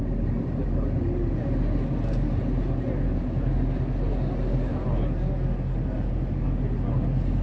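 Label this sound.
boat engine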